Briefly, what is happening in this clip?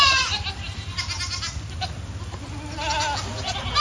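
A herd of goats bleating over and over, many calls overlapping.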